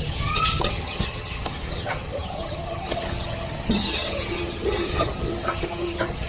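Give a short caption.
Hens clucking now and then.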